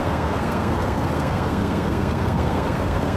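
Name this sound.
ambient noise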